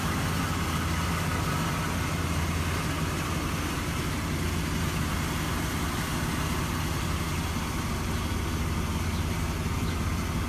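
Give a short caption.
2004 Ford Explorer's engine idling steadily.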